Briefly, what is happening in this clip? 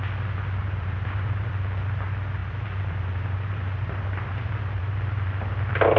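Steady low hum and hiss of an old optical film soundtrack.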